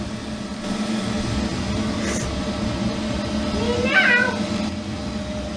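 Neato robot vacuum running with a steady hum. About four seconds in comes one short, high-pitched cry that rises and falls.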